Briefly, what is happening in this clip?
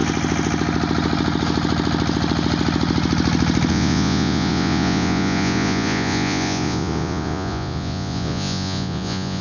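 Small stationary engine running steadily, driving the belt pulleys and gear-and-chain drive of a jhalar water lift.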